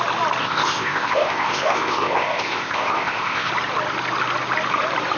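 Running, trickling water in a seal pool, with faint chatter of people's voices in the background.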